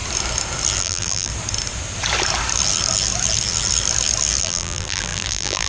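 Spinning reel being cranked as a small spinner is retrieved, over a low rumble of wind on the microphone. Near the end come a few light splashes as a bluegill strikes the lure at the surface.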